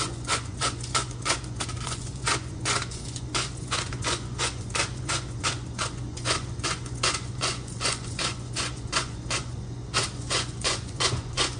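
Hand-twisted herb grinder clicking in a steady rhythm, about three grinds a second, pausing briefly about nine and a half seconds in.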